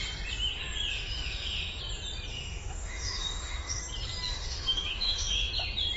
Königsheide, Berlin - spring morning ambience
Königsheide, Berlin, spring morning forest ambience at the pond, distant city sounds
(Sony PCM D50 DPA4060)
Berlin, Germany